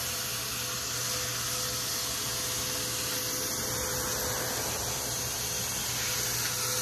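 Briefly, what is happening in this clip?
Steady whirring noise of a bicycle ride on concrete sidewalk.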